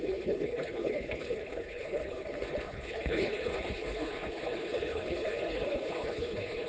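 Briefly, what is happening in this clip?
Muffled underwater noise of a swimming pool heard through a camera's waterproof housing: a steady dull rush and rumble, with the gurgle of scuba divers' exhaled bubbles swelling now and then.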